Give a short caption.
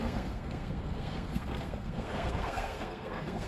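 Onboard-camera sound of an Axial SCX10 II RC crawler driving over rocks and dry leaves.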